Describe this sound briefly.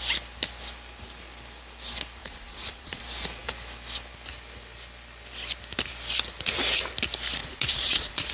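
A deck of Unstable Unicorns cards being shuffled by hand: runs of quick papery clicks and flicks, with short pauses between runs.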